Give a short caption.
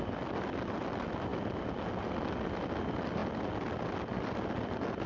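Wind rushing over the microphone of a camera on a motorcycle cruising at about 45 mph, with the bike's engine running steadily underneath and a faint steady high whine.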